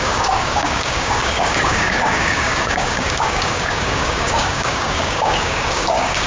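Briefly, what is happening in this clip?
Water dripping from a cave's rock ceiling into a shallow pool.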